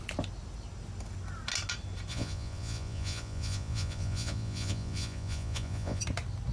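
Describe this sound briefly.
Small clicks and snaps of a Shindaiwa chainsaw's rubber spark plug cap being worked on and off the spark plug.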